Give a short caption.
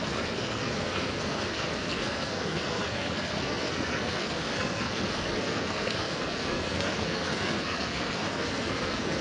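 Gentle rain falling steadily, an even wash of rainfall that holds the same level throughout.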